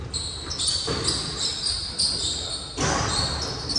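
Irregular thuds echoing in a large hall, about half a second to a second apart, over indistinct voices.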